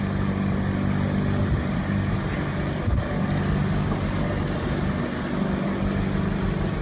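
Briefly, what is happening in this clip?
A boat's engine running on the canal: a low, steady hum that grows a little louder.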